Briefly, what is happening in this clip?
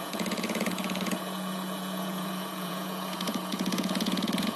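A steady mechanical hum of a running motor, with several short bursts of tapping and scraping as patterns are pressed and knocked into moulding sand with a metal tool.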